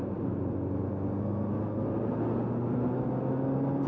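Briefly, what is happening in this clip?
Motorcycle engine running under way.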